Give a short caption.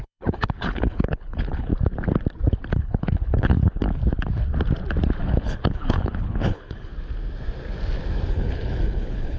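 Water rushing and splashing against a handheld action camera as it dips in and out of the surf, with wind buffeting the microphone and many sharp knocks of water on the housing.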